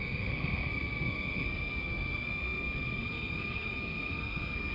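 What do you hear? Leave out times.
Electric brushless motor of a Skywalker FPV model plane running at steady throttle, heard from the onboard camera as a high, even whine over a constant rush of wind noise.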